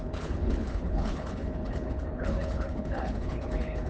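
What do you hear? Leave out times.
Cabin sound of a 2006 New Flyer D40LF diesel transit bus on the move: a heavy low engine and road rumble with interior rattles, and a thin steady whine that sinks slightly in pitch.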